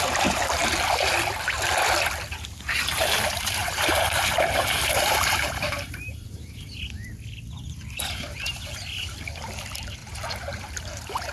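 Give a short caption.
Water splashing, sloshing and trickling as someone wades through shallow, weedy water and pushes a metal pot through it. It comes and goes, with a couple of brief lulls.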